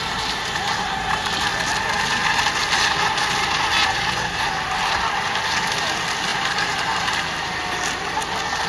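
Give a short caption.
Several electric ECO MINI class RC racing boats running at speed together, a steady high motor-and-propeller whine with some hiss.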